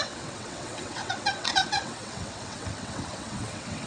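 Indian ringneck parrot giving a quick run of about five short, high squeaks between one and two seconds in, with a brief one at the very start.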